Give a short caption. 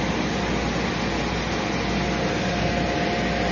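CO2 laser cutting and engraving machine running: a steady machine whir with a thin, steady whine running through it.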